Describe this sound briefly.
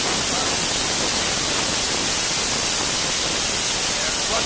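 Sandblasting nozzle blasting abrasive against the rusted steel keel and hull of an antique launch to take it down to bare steel: a loud, steady hiss that runs without a break.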